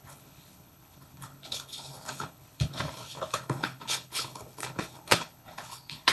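Stiff cardboard and a board frame being handled on a tabletop: an irregular run of light taps, knocks and rustles that starts about one and a half seconds in.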